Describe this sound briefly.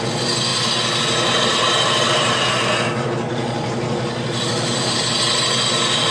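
Wood lathe running steadily while a turning tool cuts into a spinning wet mulberry bowl blank, roughing it out. The cutting sounds as a scraping hiss over the motor hum in several passes with short pauses between.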